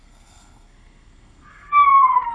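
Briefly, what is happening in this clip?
Dog howling at being left home alone.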